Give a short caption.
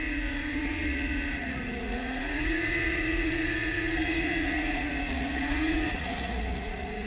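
Yamaha snowmobile engine running under the rider as the sled crosses powder, its pitch rising and falling with the throttle.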